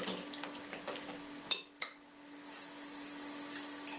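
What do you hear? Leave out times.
Spoon stirring flour and water in a glass bowl, with light clicks and scrapes against the glass.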